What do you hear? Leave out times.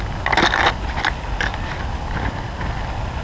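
Rummaging through a soft tackle bag.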